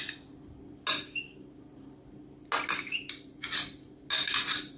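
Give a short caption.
A metal spoon clinking and scraping against a small glass bowl as raisins are scooped out and tipped into a glass bowl of fruit salad.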